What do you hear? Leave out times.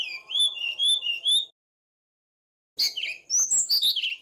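Male brown-chested jungle flycatcher singing.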